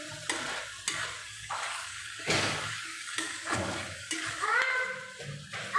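A long metal spoon stirs chicken adobo sa gata around a metal wok, scraping and clinking against the pan several times. Under it, the thick coconut-milk sauce sizzles as it reduces down toward dry.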